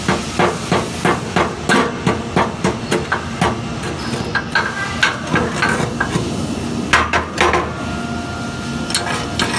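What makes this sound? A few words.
hammer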